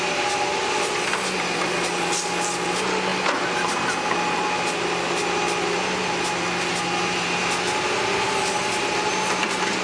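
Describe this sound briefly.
Tracked hydraulic excavator running steadily, its diesel engine and hydraulic whine shifting in pitch as it digs and swings earth into a tipper truck, with a few sharp knocks of bucket and soil.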